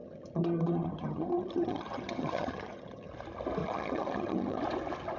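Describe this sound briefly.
Water splashing and sloshing as a person wades through waist-deep muddy water, pushing a metal pot along the surface.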